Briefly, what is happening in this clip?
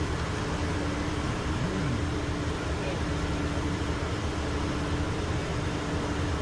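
Steady cockpit noise of a Learjet in flight: a constant rush of airflow and jet engine noise with a steady droning hum underneath.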